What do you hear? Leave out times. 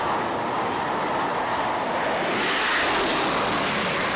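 F/A-18-type carrier jet engines on the flight deck.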